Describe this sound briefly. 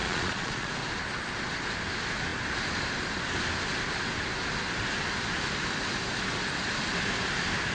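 Suzuki SV650 ridden at steady cruising speed: a steady rush of wind and road noise, with the engine running underneath.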